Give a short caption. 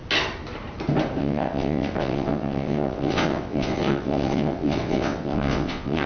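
Hands fitting a round flush-mount ceiling light fixture.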